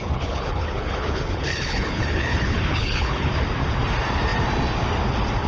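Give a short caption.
Norfolk Southern freight train's cars rolling past close by: a steady rumble of wheels on rail with occasional clacks.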